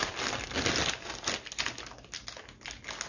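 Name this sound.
plastic bag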